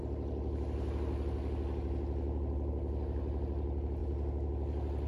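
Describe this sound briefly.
A boat engine drones steadily.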